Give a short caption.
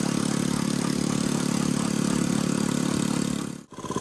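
Motorcycle engine of a bentor (motorcycle rickshaw) running under way.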